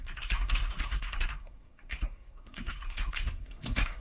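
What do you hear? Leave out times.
Typing on a computer keyboard: quick runs of keystrokes.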